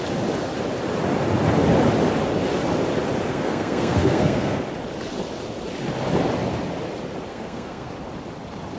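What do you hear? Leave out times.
Ocean surf: waves breaking and washing in.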